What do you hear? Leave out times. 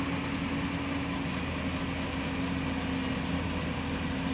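A JCB tracked excavator's diesel engine running steadily under load as the machine crawls down off a flatbed truck. It makes a constant drone with a steady hum that does not change in pitch.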